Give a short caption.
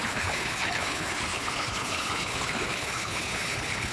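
Water gushing from a pipe outlet into a shallow pond, a steady rushing and splashing that does not let up.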